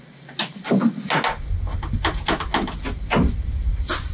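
A quick, irregular run of sharp clicks and knocks from handling tools and parts inside a steel van body, with a low rumble coming in about one and a half seconds in.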